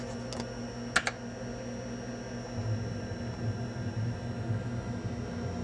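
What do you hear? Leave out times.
A few keystrokes on a Compaq Portable computer's keyboard typing a DOS command.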